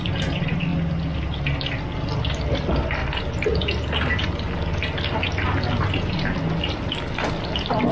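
Whole short mackerel (pla thu) deep-frying in a wok of hot oil: a steady sizzle with many small crackles, and a louder burst of hiss near the end.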